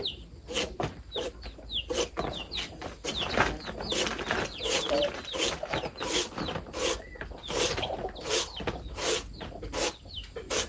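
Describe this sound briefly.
Chickens clucking.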